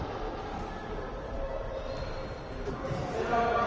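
Indistinct voices echoing in a large sports hall, with a couple of short thuds of a ball being played about a second in and again near three seconds.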